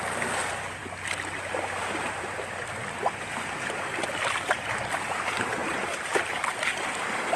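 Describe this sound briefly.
Outdoor water and wind noise: small waves lapping, with scattered faint knocks.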